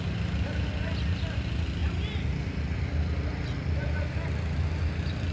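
Steady low rumble of city traffic, with faint voices in the background.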